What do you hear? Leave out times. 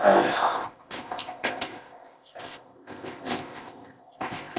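Needle-nose pliers clinking and knocking against a tight wire terminal and the sheet-metal dryer cabinet while the terminal is being worked loose.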